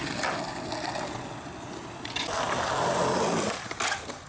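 Skateboard wheels rolling on concrete, then a louder scrape as the board grinds along a concrete ledge, followed by two sharp clacks of the board near the end.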